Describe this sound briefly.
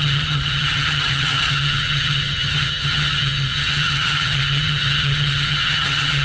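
Car cruising at highway speed: a steady rush of wind and road noise over a constant low engine hum.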